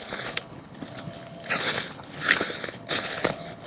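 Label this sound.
footsteps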